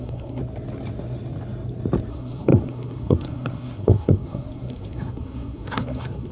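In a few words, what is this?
slime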